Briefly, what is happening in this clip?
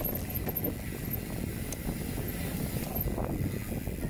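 Mountain bike riding down a dirt trail.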